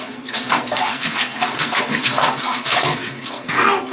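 Bathwater splashing and sloshing in a tub as a toddler's hands play in it, a quick irregular run of small splashes.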